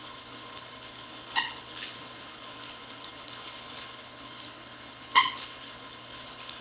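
Sealyham terrier and Scottish terrier playing tug-of-war with a plush toy: two short, high squeals, one about one and a half seconds in and a louder one about five seconds in, over soft scuffling.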